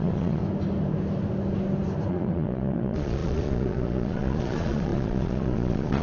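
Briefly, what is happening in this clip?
Steady low hum of kitchen machinery, with a few short clinks of utensils.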